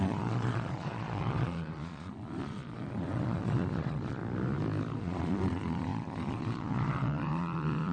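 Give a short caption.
Motocross dirt bike engines racing on the track, revving up and down in pitch as the bikes accelerate, jump and corner, with more than one bike at times.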